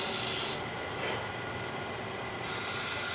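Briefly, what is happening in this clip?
Carbide-insert cutter of a mini turning tool cutting the inside of a spinning kiln-dried maple goblet on a wood lathe: a steady scraping rasp of the cutter on the wood.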